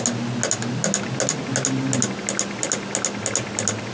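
Computer keyboard keys tapped repeatedly in an even rhythm, about three strokes a second, each stroke a quick double click, over a faint low hum.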